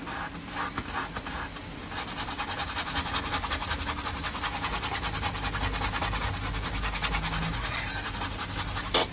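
Paintbrush scrubbing oil paint onto a canvas: a few separate strokes at first, then quick, steady back-and-forth scrubbing from about two seconds in until shortly before the end.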